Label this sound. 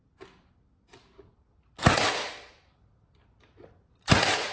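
nail gun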